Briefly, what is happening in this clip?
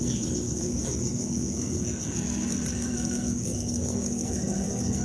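Crickets chirping in a steady high trill.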